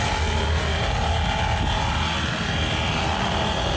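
Remote-controlled scale helicopter's rotor and motor running as it comes down and lands on the pavement: a steady whine over a low thrum.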